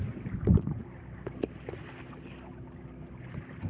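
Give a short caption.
Small wooden fishing boat's engine running steadily under way, over the rush of water along the hull and wind noise.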